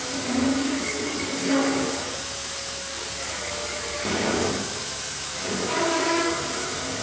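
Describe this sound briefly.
Clamshell pipe-cutting and beveling machine cutting a 52-inch steel pile, its hose-fed air motor giving a steady loud hiss with a faint steady whine.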